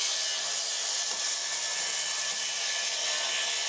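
Makita 36-volt cordless circular saw running at full speed and cutting through a vinyl stacked-stone siding panel, a steady loud cutting noise with a strong hiss as the blade is pushed along the panel.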